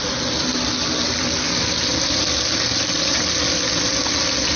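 Skin-on chicken legs sizzling as they sear in hot oil in a large skillet, the browning step of a braise: a steady hiss with a few small crackles.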